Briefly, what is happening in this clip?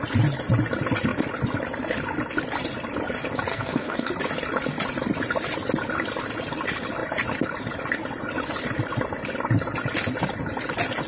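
Machete blade peeling and scraping a green fruit held in the hand: irregular small scrapes and clicks, over a faint steady background like trickling water.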